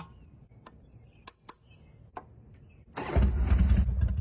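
Harley-Davidson motorcycle's V-twin engine started at the handlebar start button. A few sharp clicks come first, then the starter cranks and the engine catches about two and a half seconds in, settling into a loud, steady idle.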